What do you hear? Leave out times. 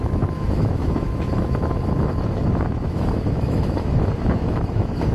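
Passenger train running along the track, a steady rumble and rattle of the carriage and wheels.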